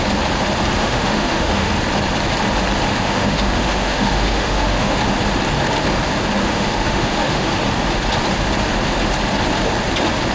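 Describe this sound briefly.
Steady rain falling on a street, with the fine ticks of individual drops close by.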